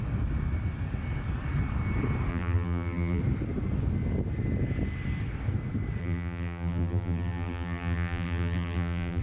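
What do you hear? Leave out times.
Airplane engines running loud, with several whining tones that slowly fall in pitch.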